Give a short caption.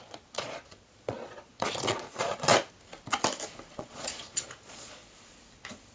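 A cardboard parcel being forced open by hand: irregular knocks, scrapes and rustles of cardboard, tape and packing, in bursts with short lulls.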